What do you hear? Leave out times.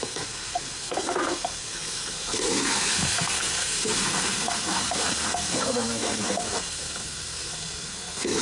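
Metal ladle stirring chicken and dry spices in a metal cooking pot, with sharp clinks and scrapes of the ladle against the pot, over the sizzle of the chicken frying (bhuna) in oil.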